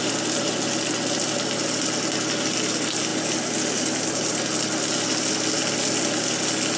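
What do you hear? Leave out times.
Salmon fillet and lemon slices sizzling as they pan-fry in hot oil, with a few sharp pops of spattering fat.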